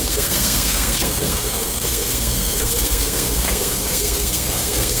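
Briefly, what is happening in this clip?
Steady kitchen hiss with a low hum underneath, like steam from pots cooking on a stove.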